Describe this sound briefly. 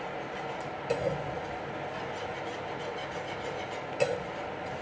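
Wire whisk stirring a creamy cheese sauce in a metal frying pan, soft scraping over a faint steady hiss.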